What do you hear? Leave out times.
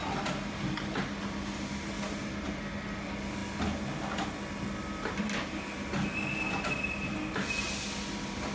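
XY4965 plane hydraulic embossing machine running, its motor and pump giving a steady hum.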